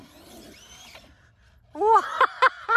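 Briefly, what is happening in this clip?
RC car's brushless electric motor whine trailing off as the car speeds away.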